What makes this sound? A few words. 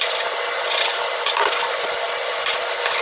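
sizzling pan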